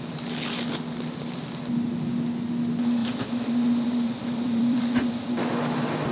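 Steady hum of factory machinery, with rustling and crinkling of heavy paper sacks of thermoplastic rubber being handled and emptied into a mixer. The rustling is loudest from about half a second to two seconds in, and again from about five and a half seconds on.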